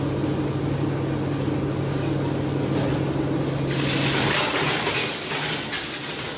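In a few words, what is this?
plastic grinder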